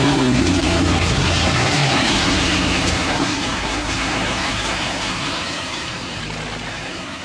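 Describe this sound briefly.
A 4x4 vehicle's engine running under load on a rough track, its pitch shifting up and down as it works.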